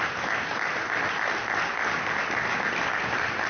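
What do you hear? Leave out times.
Audience applauding in a reverberant concert hall.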